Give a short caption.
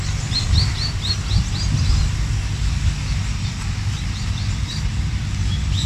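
Small birds chirping in short, high calls that come in scattered clusters, over a steady low rumble of outdoor background noise.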